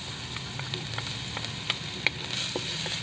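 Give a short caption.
Chopped garlic sizzling in hot oil in a wok, stirred with a wooden spatula that scrapes and knocks against the pan in many short clicks.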